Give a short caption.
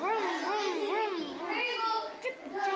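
High-pitched children's voices.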